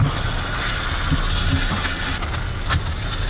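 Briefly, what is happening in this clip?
Hand sanding a steel axe head with fine P800 waterproof sandpaper: quiet rubbing strokes of the paper across the metal.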